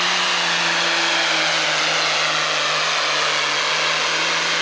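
Pro Stock pulling tractor's diesel engine running wide open under load while dragging a weight-transfer sled, a loud steady drone whose pitch sinks slowly as the sled's growing load pulls the engine down.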